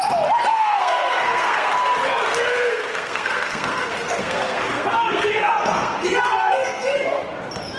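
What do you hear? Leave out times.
A basketball dribbled on a hardwood gym floor during play, the bounces mixed with shouting voices throughout.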